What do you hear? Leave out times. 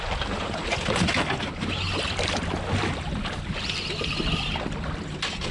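Wind and water noise aboard a small boat at sea.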